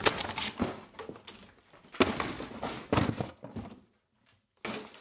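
A homemade wooden Rube Goldberg contraption of boards and slats being kicked over and smashed. Wood crashes and bangs in a rapid run of impacts for about four seconds, then clatters again briefly near the end.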